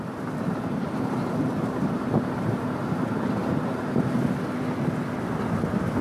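Wind rushing over an open 1973 Ford Mustang convertible at driving speed and buffeting the microphone, over a steady low hum of the car's engine and tyres on the road.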